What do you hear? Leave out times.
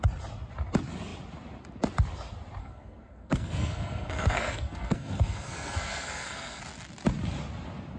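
Aerial fireworks shells bursting: about a dozen sharp bangs at uneven intervals.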